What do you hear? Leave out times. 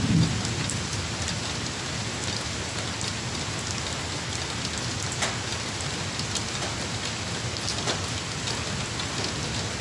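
Steady rain falling, with a fine patter of drops ticking close to the microphone.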